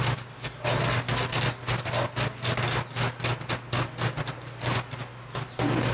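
Block of cheese grated on a handheld metal-bladed grater: a quick, uneven run of short rasping strokes, a few a second.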